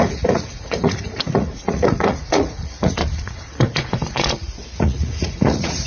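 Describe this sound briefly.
Metal cam buckles and webbing of kayak tie-down straps being handled on a car roof rack: irregular clicks, clinks and knocks, a few of them sharp and loud.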